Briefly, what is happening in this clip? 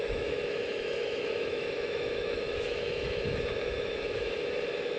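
Small electric suction unit of a scale model suction excavator running steadily, a whining fan with a hiss of air and soil being drawn in through its hose.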